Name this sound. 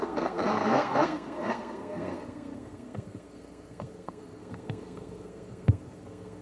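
dirt bike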